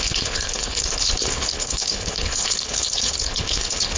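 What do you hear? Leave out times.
Vegetable spring rolls deep-frying in hot oil: a steady sizzle with many quick crackling pops.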